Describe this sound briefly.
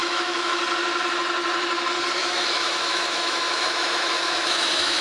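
Metal lathe running, turning a metal stud under a heavy roughing cut: a steady machine whine with several held tones over the hiss of the cut.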